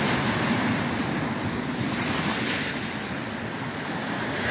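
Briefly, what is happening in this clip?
Lake Superior waves breaking and washing against an ice-crusted shore, a steady rushing surf that swells and eases as each wave comes in, with wind blowing across the microphone.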